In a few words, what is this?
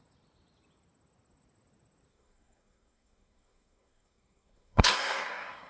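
revolver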